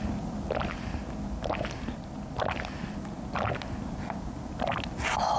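Banana milk drunk through a straw from a small carton, with a gulp about once a second.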